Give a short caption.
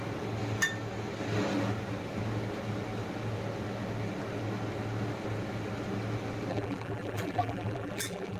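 Steel ladle clinking against a stainless steel cooking pot while curry is stirred and served.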